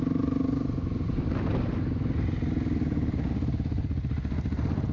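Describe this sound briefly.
A vehicle engine running steadily while under way, its pitch drifting slightly up and down, over continuous ride noise.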